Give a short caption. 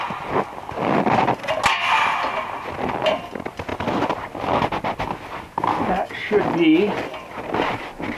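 Knocks and clatter from a steel scaffold frame being moved and pinned into its adjustment holes.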